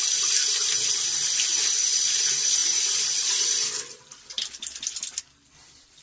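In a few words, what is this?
water tap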